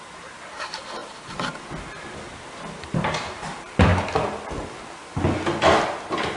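A series of short knocks, scrapes and rubbing sounds, like a cupboard door and other wooden fittings being handled. The loudest come about three and a half and five and a half seconds in.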